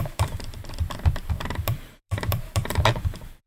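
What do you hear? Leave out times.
Rapid clicking and tapping of a computer mouse and keyboard, in bursts broken by several short gaps of silence.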